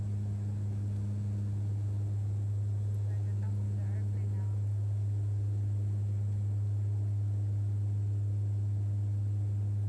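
Passenger aircraft's engines heard inside the cabin on approach to landing: a loud, steady low drone that holds unchanged throughout.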